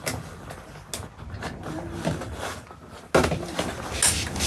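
Fabric rustling and light handling of plastic parts as a bassinet's fabric seat is fitted to its frame, with a sharp click about four seconds in as a fitting goes into place.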